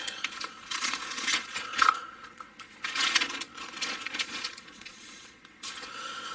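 Clear plastic kit bag crinkling and rustling in irregular bursts as a grey plastic model-kit sprue is worked out of it; the rustling eases off after about four seconds.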